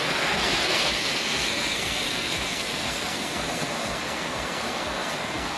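Steady rush of water from a waterfall and its rocky stream, a little softer in the upper range after about a second and a half.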